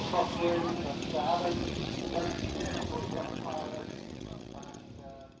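Indistinct voices talking over low microphone wind rumble, with a faint propeller-driven model-aircraft engine in the background. The whole sound fades out and goes silent just before the end.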